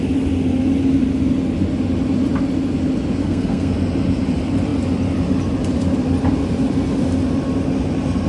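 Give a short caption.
Hyundai Robex crawler excavator's diesel engine running steadily under digging load, a constant drone, as the bucket cuts and scrapes soil on a hillside.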